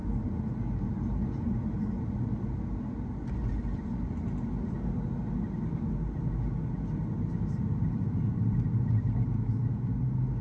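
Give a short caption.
Cabin noise of a Boeing 737 taxiing: the jet engines' steady low rumble at idle, heard from inside the cabin by the wing.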